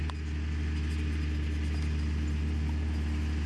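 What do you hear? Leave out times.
New Holland tractor's diesel engine running steadily under load as it pulls a Kverneland plough through the soil, growing gradually louder as the tractor draws near.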